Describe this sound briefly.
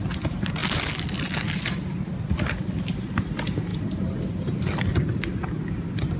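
Clear plastic shrink-wrap being torn and peeled off a cardboard retail box, in irregular bursts of crinkling and tearing with scattered sharp clicks.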